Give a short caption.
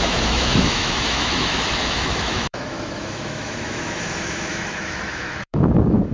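Double-decker bus driving past, a steady rush of engine and tyre noise.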